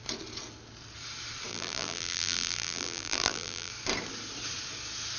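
Sauce-coated spatchcocked chicken sizzling on hot grill grates as it is turned with metal tongs. The sizzle swells about half a second in, and the tongs click sharply against the grates a few times.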